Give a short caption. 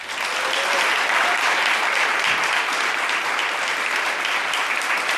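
Audience applauding.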